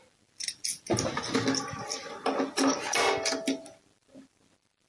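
A Wittner light-alloy violin tailpiece and its tailgut being handled and fitted against a violin: light clicks and clatter, with one louder knock about three seconds in, followed by a short ringing tone.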